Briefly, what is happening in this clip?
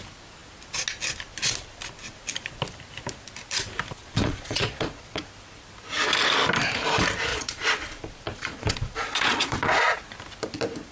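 Snap-off utility knife blade scraping and clicking against a laptop battery pack's plastic casing as it is cut open along the seam: a string of short sharp scrapes and clicks.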